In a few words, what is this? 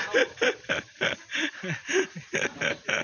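dog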